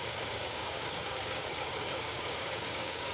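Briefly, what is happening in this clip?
Combine harvester's diesel engine and threshing machinery running steadily while cutting wheat, with a steady low hum under a broad mechanical rush that grows gradually louder as the machine comes closer.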